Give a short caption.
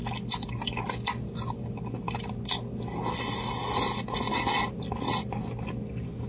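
Close-up mouth sounds of a man eating instant cup ramen.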